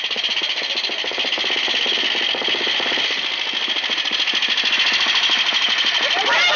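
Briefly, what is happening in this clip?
Motorcycle engine running, a rapid, even stutter of firing pulses that starts suddenly and grows gradually louder as it approaches.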